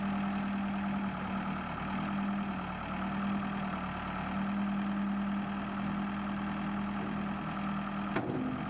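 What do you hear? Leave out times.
Case 4T390 3.9-litre four-cylinder turbo diesel of a 1998 Case 580 Super L backhoe idling steadily.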